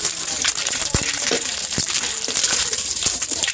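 Frog skin sizzling and crackling as it fries in hot oil in an aluminium wok, with a metal spatula clinking against the pan a couple of times.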